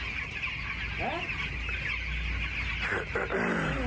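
Dense, steady peeping of a shedful of young chicks, about two weeks old, thousands calling at once as one continuous high chirping chorus.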